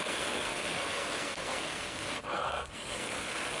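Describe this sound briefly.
A person blowing long, steady breaths into a birch-bark tinder bundle to nurse a char-cloth ember toward flame.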